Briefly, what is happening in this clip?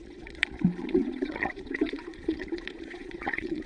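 Underwater water sound picked up by a camera held below the surface: muffled gurgling and bubbling.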